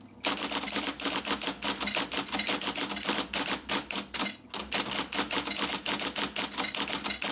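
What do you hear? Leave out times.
IBM Correcting Selectric II electric typewriter typing fast and loud: rapid strikes of its golf-ball typing element in long runs, broken by a few short pauses. The steady hum of its motor runs beneath.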